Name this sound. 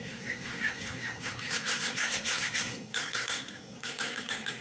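spoon on sieve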